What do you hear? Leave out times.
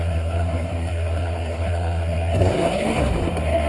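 Can-Am 650 XMR ATV's V-twin engine idling steadily.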